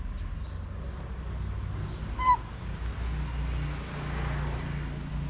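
A single short, loud, high-pitched animal squeak about two and a half seconds in, over a steady low hum, with faint high chirps and a soft rustling hiss in the background.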